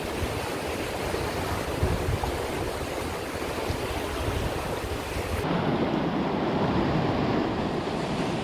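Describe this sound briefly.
Sea surf washing and breaking over a rocky shore, a steady rushing noise, with wind on the microphone.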